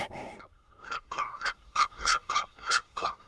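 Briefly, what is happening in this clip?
Birds calling in three runs.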